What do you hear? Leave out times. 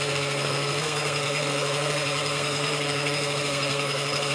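O.S. .61 SX two-stroke glow engine in an RC helicopter running steadily at a constant speed, turning the main and tail rotors on the ground.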